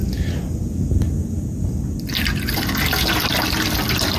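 Water poured from a plastic pyramid mould through a plastic funnel into a cube container, trickling and splashing. The pouring starts about halfway through.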